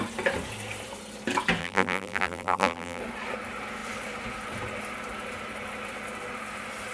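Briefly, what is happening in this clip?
Tap water running into a kitchen sink while a frying pan is washed.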